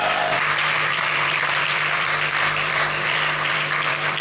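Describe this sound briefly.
Concert audience applauding, a dense patter of clapping hands.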